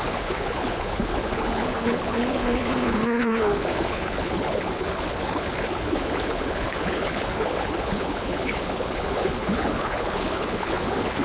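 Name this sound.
crickets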